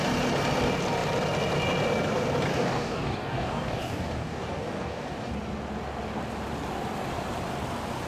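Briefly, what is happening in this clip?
Heavy military vehicles driving past one after another, their diesel engines running loudly.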